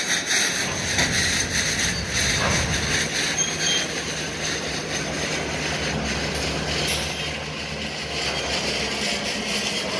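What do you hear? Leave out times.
Freight cars of a Canadian National train rolling slowly past, steel wheels scraping and clicking on the rails.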